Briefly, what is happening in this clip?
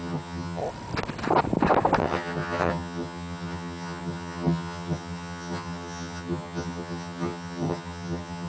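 Footsteps and scuffs on the bare, stripped floor of a gutted bus body: irregular knocks and clicks.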